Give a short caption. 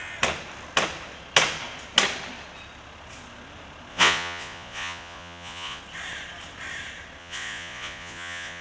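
Hooded crows cawing.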